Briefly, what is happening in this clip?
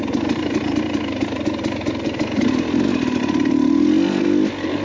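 Dirt bike engine running at low to moderate revs on rocky single track, the throttle opening and closing so the pitch rises and falls, with a few brief drops where the rider backs off.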